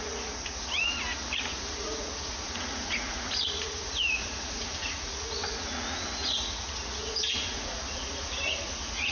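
Wild birds chirping and whistling: short high chirps and falling whistles scattered throughout, over a soft low note repeated roughly once a second and a faint steady low hum.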